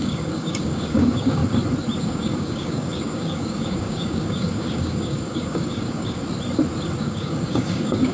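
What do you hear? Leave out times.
Insects droning and chirping: a steady high-pitched whine under a fast, regular train of chirps.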